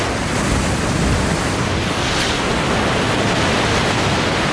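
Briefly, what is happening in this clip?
Ocean surf breaking and washing over a rocky lava shoreline, a continuous hiss of foam that swells as each wave comes in, with wind rumbling on the microphone.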